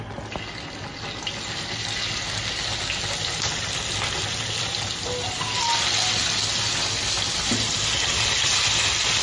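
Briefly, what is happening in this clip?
Marinated chicken pieces sizzling as they fry in hot oil in a non-stick pan.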